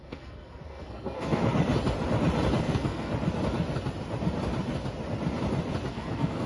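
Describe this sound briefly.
JR Shikoku 2700 series diesel limited express train passing close by.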